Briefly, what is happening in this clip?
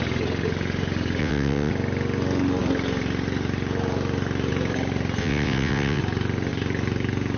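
Engine of a Vigorun VTC55090 remote-control mower running steadily under load as the mower cuts through long grass.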